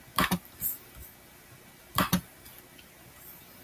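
Computer mouse clicking: a quick pair of clicks about half a second in, a couple of fainter clicks after, and another quick pair a little past two seconds.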